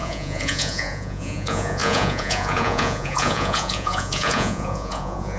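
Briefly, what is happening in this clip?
Silicone spatula stirring and scraping thick white sauce in a stainless steel saucepan, with wet squelching and several sharp knocks of the spatula against the pan. A steady low hum runs underneath.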